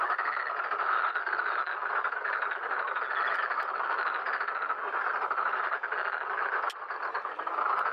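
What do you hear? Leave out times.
A dense breeding chorus of many black-spotted pond frogs, overlapping croaking calls running on without a break.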